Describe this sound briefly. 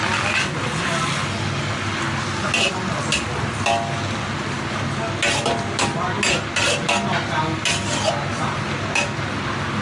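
Water spinach stir-frying in a wok.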